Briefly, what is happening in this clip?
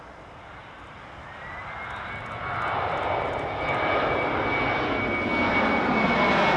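Twin jet engines of a Spirit Airlines Airbus A320-family airliner at full power in a go-around, climbing away and passing overhead.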